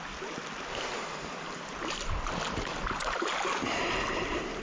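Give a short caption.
River water flowing and splashing, in irregular louder rushes.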